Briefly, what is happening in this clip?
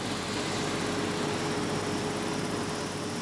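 Steady hiss of small gas burner jets heating the pipe that carries molten sodium.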